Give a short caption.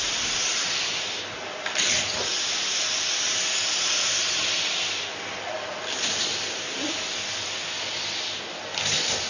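Canister vacuum cleaner running steadily.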